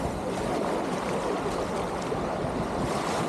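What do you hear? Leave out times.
Small waves washing up and breaking on a sandy shore at the waterline, a steady rushing wash.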